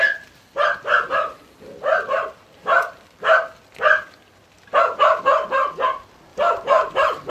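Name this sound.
dog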